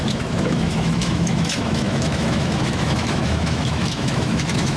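Off-road 4x4 vehicle engine running steadily as it drives over a rough gravel track, with scattered rattles and knocks from the bumpy ride.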